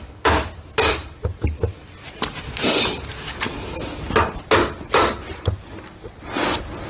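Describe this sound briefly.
Irregular metallic clinks and knocks of hand tools and loose parts against a Case 580SK backhoe's transaxle housing as it is taken apart, some strikes ringing briefly.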